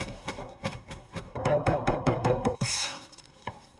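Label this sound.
knife chopping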